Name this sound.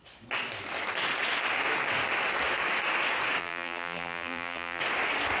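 audience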